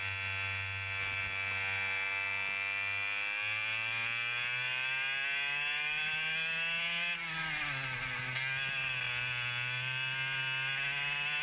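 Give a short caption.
Racing kart's two-stroke engine under full throttle.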